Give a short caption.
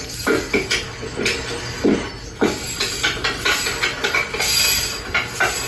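Checker pieces clicking and clattering on a checkerboard, a string of light, irregular knocks and clinks, heard through a TV speaker.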